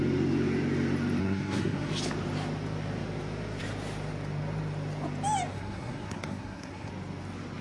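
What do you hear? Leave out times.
Baby macaque crying with short high-pitched squeals.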